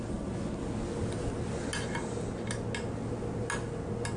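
Allen wrench clinking against steel as small flathead cap screws are tightened into a fixture plate: about five sharp, ringing metal clinks in the second half, over a steady background hum.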